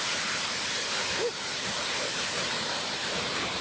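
Whitewater rapid on a river, the water rushing as a steady hiss, with a slight dip in level about one and a half seconds in.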